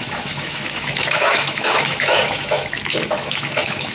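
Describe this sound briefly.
Chicken curry simmering and bubbling in a metal kadai.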